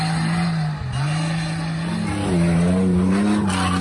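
Off-road 4x4 engine revving hard through the dirt course. The revs dip briefly about a second in, then climb again and peak in the second half.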